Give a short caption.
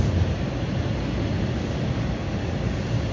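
Subway train running through a tunnel, heard from inside the car: a steady rumble of wheels and motors.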